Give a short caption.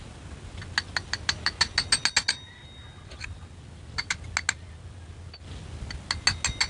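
Hammer rapidly tapping a steel punch to drive the worn needle bearing out of a Yamaha Mio Sporty's male torque drive (secondary sliding sheave).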